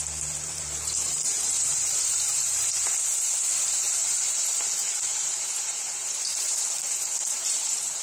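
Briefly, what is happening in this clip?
Hot oil sizzling steadily around cabbage and carrot fritters deep-frying in an iron kadai, a constant hiss with small crackles.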